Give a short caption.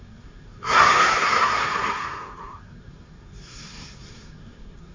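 A woman breathing hard and in a steady rhythm during the arm-pumping breath work of a Pilates core exercise.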